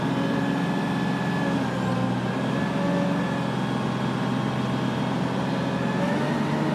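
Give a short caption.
Mobile crane's diesel engine running steadily while it works the hoist.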